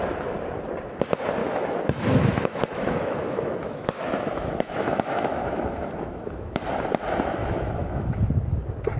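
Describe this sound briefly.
Fireworks display: aerial shells bursting in a rapid string of sharp bangs over continuous crackling.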